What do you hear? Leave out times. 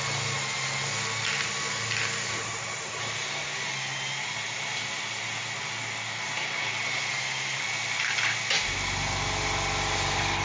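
Lego Technic motors and conveyor belts of a ball-handling machine running with a steady whir and a few clicks.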